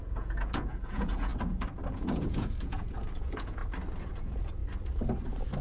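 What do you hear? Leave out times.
Cabin sound of a Mitsubishi Pajero crawling slowly over a rough bush track: a steady low engine and drivetrain rumble with frequent short knocks, creaks and scrapes from the body and the bush along the sides.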